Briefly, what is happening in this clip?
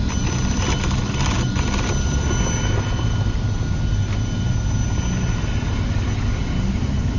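Brushless electric motor and drivetrain of a 1/16-scale Traxxas Summit RC truck whining steadily as it crawls over a sandy ledge.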